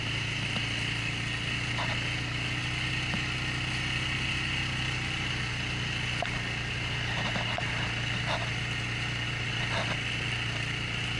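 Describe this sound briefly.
ATV engine running at a steady speed along a bumpy dirt trail, a constant hum.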